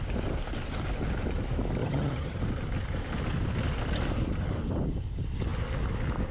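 Wind rushing over the microphone of a mountain biker riding a dirt trail, a steady loud noise mixed with the tyres and bike rattling over the ground.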